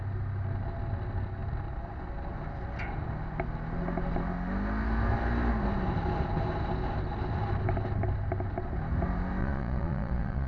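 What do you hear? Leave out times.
Polaris RZR 900 side-by-side's twin-cylinder engine heard from the cockpit while driving, its pitch rising and falling again and again as it speeds up and eases off, with occasional rattles and clicks from the vehicle.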